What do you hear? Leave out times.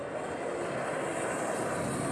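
Race boat's engine running flat out as it passes at speed, throwing a rooster tail of spray.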